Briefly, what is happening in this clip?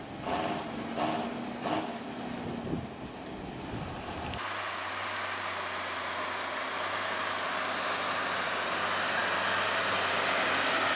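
New Holland tractor engine running, heard from the cab while driving through a young maize field.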